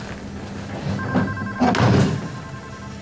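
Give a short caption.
A burst of clattering, rustling movement.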